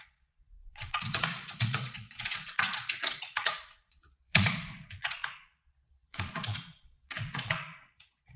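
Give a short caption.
Typing on a computer keyboard: fast runs of keystrokes broken by short pauses.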